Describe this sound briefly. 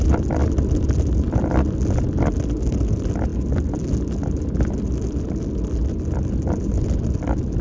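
Wind rushing over the microphone of a moving bicycle, with tyres rumbling on a tarmac lane and scattered clicks and rattles from the bike over bumps.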